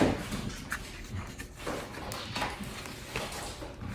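Paper and cardstock being handled: a rustle as the layered cards of a paper waterfall flap are opened, loudest at the start, then soft brushes and light taps of fingers on the card.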